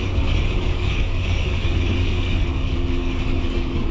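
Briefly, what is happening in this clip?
Ferrari F430's V8 engine accelerating.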